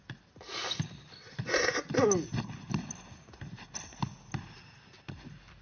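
A basketball dribbled on a hardwood gym floor, a run of sharp bounces, with a short voice about one and a half seconds in.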